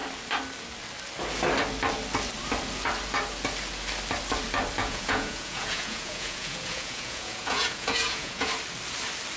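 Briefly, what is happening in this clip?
Meat sizzling on a hot Blackstone flat-top steel griddle while a metal spatula chops and scrapes it: repeated sharp clacks of the spatula on the griddle plate over a steady frying hiss.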